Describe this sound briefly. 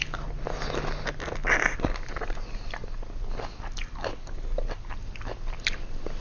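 Close-miked chewing of a mouthful of dolmas (stuffed grape leaves) and salad: many small irregular mouth clicks and smacks throughout.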